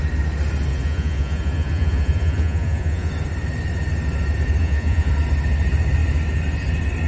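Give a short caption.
Freight train's wheels screeching as it goes around a curve.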